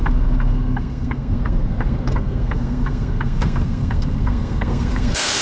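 Truck cab hazard warning lights ticking steadily, about three clicks a second, over the low idle of the truck's diesel engine. Near the end, a short loud hiss.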